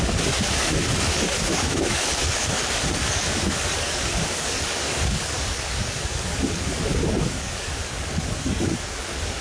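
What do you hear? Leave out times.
Gusty hurricane wind from Hurricane Ian rushing through the trees, with low buffeting on the microphone.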